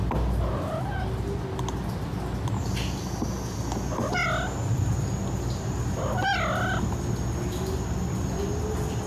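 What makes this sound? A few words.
cat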